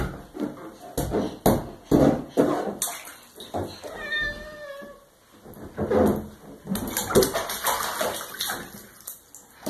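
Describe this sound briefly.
Bathwater splashing as a baby slaps and kicks the water in a bath seat.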